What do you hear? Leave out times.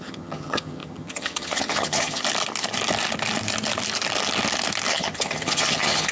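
A small cardboard toy box being handled and opened: scattered sharp clicks and scrapes of the flap.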